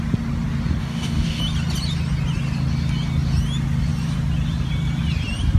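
A steady, low engine hum drones on and stops about five and a half seconds in. Birds chirp over it in short, whistled calls several times. Wind buffets the microphone near the end.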